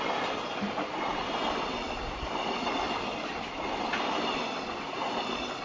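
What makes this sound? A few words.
freight train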